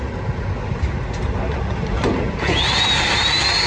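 Electric shear wrench starting up on a tension-control bolt about two-thirds of the way in: a loud motor whine that rises in pitch and then holds. Before it, only faint handling and a single tap.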